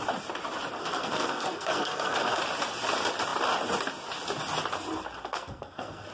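Brown kraft paper wrapping crinkling and rustling, with scraping against cardboard, as a wrapped potted plant is slid up and out of a tall cardboard shipping box.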